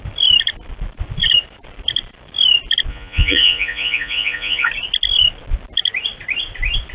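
Small songbirds chirping: short high calls throughout, a quick run of notes about halfway through, and a rapidly repeated phrase near the end. A couple of soft low thumps, near the start and about halfway in.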